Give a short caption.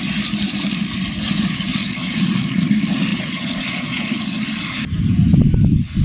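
Artesian well water running from its spouts and splashing into the stone basin and into a plastic bottle being filled, with wind rumbling on the microphone.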